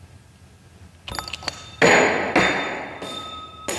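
Liquid-nitrogen-cooled brass ring flung off a Thomson jumping-ring coil and landing on the bench: a short clatter, then two loud metallic impacts about half a second apart. Each impact rings on with steady high tones as the ring rolls away.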